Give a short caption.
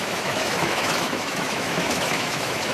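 Hail and heavy rain pelting down in a hailstorm: a dense, steady clatter of countless small impacts.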